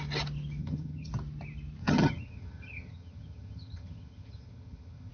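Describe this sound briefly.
Cardstock rubbing and rustling as a paper panel is handled and glued.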